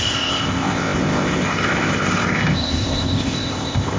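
A motor vehicle's engine running nearby with a steady, low, pulsing rumble in street noise.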